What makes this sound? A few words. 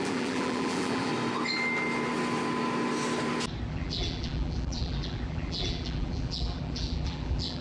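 bird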